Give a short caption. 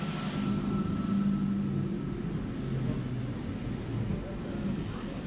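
Train running on rails.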